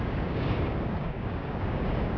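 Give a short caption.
Steady wind rush over the onboard camera of a fast, low-flying FPV flying wing.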